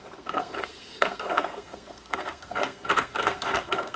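Irregular light metal clicks and scrapes as the steel thread-in shell holder is handled and turned on the ram of an RCBS 50 BMG reloading press.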